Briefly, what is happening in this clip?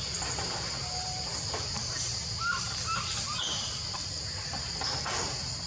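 Insects droning steadily at a high pitch.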